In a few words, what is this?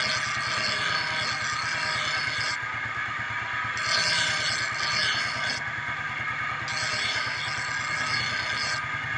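grinding wheel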